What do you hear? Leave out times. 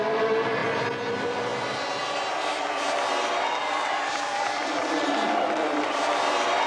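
Formula 1 car engines running and passing, their pitch sweeping up and down, in a run of cut-together archive clips with crowd noise and voices.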